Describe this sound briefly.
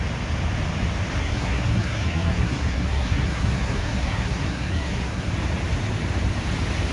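Heavy surf from a big swell breaking and washing over a lava-rock and pebble shoreline.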